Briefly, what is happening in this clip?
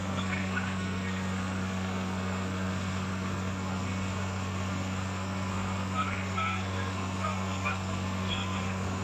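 Fishing boat's engine running at a steady speed, a constant low drone.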